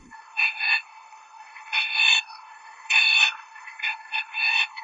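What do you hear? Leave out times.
Recorded Eurasian coot calls played as a bird-trapping lure.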